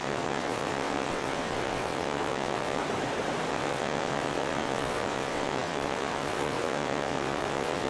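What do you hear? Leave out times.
Rushing mountain stream.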